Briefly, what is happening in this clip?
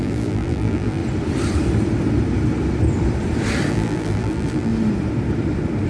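Steady low rumble of a car's engine and tyres on the road, heard from inside the moving car's cabin.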